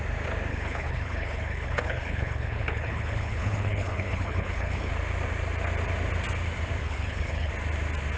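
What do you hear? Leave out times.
Motorcycle engine and road noise on a city ride: a steady low rumble.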